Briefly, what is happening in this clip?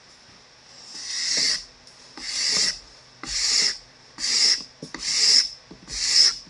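Steel card scraper taking fine shavings off a cedar board already sanded to 220 grit. About ten short, high-pitched scraping strokes.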